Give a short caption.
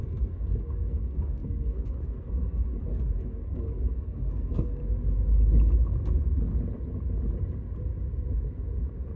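Low road and engine rumble of a car driving slowly, heard inside its cabin.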